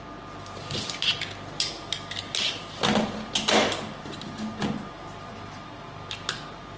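Scattered light clicks and knocks of a plastic 3D printing pen and its pen stand being handled on a desk. A louder knock and rub comes near the end.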